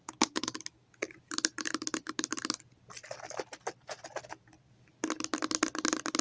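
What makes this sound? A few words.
fingernail tapping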